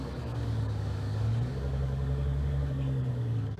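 A car engine running with a deep, steady low rumble, its pitch shifting slightly, then cutting off suddenly near the end.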